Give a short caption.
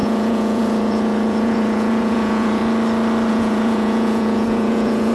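Jet boat engine running steadily under way, a constant drone held at one pitch.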